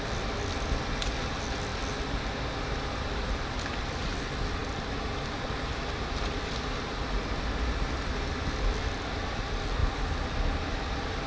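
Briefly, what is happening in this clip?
Shallow stream water rushing steadily over a riffle, with a low wind rumble on the microphone.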